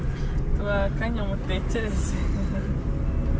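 Steady low rumble of a car's engine and road noise inside the cabin while driving, with a person's voice briefly about a second in.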